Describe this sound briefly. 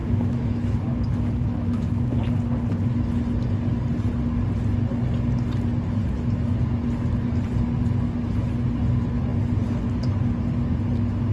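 Steady low mechanical hum of kitchen machinery, unchanging throughout, with faint scattered ticks and rustles.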